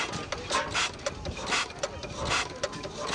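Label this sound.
stationary engine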